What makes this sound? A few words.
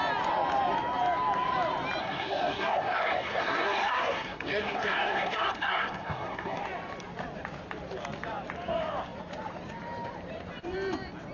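crowd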